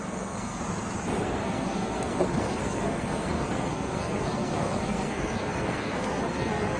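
Boat motor running steadily under a rush of river water against a strong current. The noise steps up louder about a second in, and a few faint high chirps come near the end.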